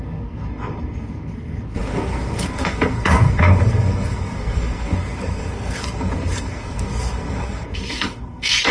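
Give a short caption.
Arrow shafts and small tools handled on a wooden workbench: scattered knocks and clicks.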